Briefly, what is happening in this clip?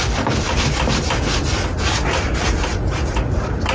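Gloved hand rubbing and smearing acrylic paint across a stretched canvas: a continuous run of quick scuffing strokes, with an occasional soft knock.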